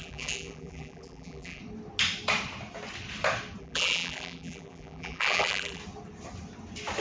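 Short clinks and clatters of tableware and drink cans knocked on a table as people eat, about six in all, the loudest about five and a half seconds in, over a faint steady hum.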